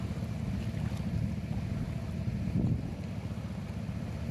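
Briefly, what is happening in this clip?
Wind rumbling on the microphone over small waves washing at the shoreline.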